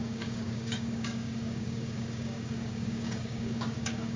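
Metal spatulas clinking on a teppanyaki griddle, several sharp clinks at uneven intervals, over food sizzling and a steady low hum.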